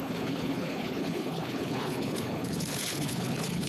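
A steady low background rumble. From about two and a half seconds in, crinkling and crackling as the plastic wrap and foil pouch of a swollen lithium-ion pouch cell are handled and peeled apart by hand.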